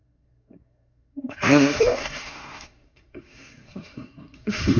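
A person's non-speech vocal outbursts: two loud, breathy bursts, each with a rising pitch, about one and a half seconds in and again near the end, with quieter voice sounds between them.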